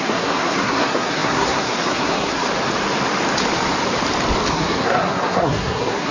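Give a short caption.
Small mountain trout stream running steadily over rocks, a continuous rushing of water close by.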